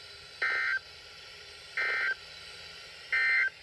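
Three short, identical data-tone bursts about a second and a third apart from a Midland NOAA weather radio's speaker: the two-tone warble of the EAS/SAME end-of-message code, marking the end of the severe thunderstorm watch broadcast.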